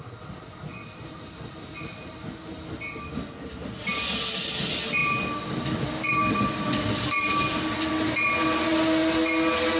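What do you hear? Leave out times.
Shore Line East commuter train arriving cab car first and rolling along the platform, its wheels and running gear getting steadily louder as it draws in and passes.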